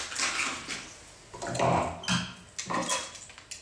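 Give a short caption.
Hands rubbing and brushing across a tabletop: a string of short, irregular scraping and rustling sounds.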